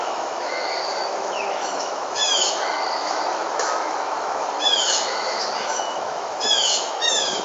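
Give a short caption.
Songbirds singing.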